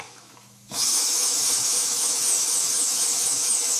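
Cordless stick vacuum's motor running with a high-pitched whine as it sucks the air out of a Mylar bag through its nozzle. It dies away at the start, starts up again about a second in, and cuts off at the very end.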